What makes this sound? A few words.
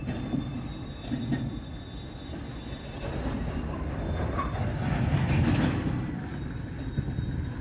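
freight train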